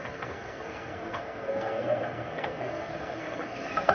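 A tram running slowly along the track, its wheels clicking and knocking over the rails; near the end come a few louder clanks and a brief high squeal.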